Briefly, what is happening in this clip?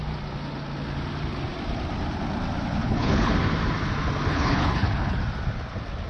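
The 3.9-litre overhead-valve inline-six of a 1973 Toyota Land Cruiser FJ40 running. It is revved briefly several times, the pitch rising and falling back to idle each time.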